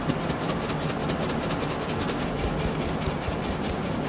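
Cake flour and ground almonds being sifted through a fine metal mesh sieve held over a glass bowl, the sieve shaken in a quick steady rhythm of about nine soft, scratchy strokes a second as the powder rasps through the mesh.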